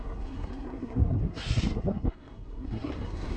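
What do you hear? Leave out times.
Mountain bike riding down a dirt singletrack, heard from a camera on the rider: a steady rumble of tyres and wind on the microphone.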